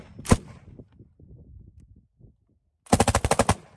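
ZB-30 light machine gun firing: a single shot about half a second in, then a short rapid burst of about eight rounds near the end.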